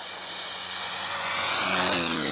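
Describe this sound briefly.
Rally car at full throttle approaching, passing close by and pulling away.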